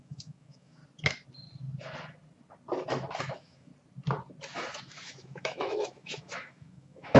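Scattered handling noises of cardboard trading card boxes and cards being moved about on a glass counter: light clicks, knocks and rustles, with a louder burst of handling near the end as a box is taken from the stack.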